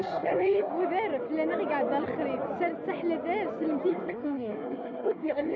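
A woman speaking into a handheld microphone, with crowd chatter behind her.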